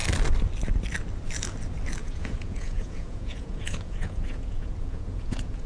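A cat biting and chewing a small whole fish, close to the microphone: irregular crunches and crackles, loudest about half a second in.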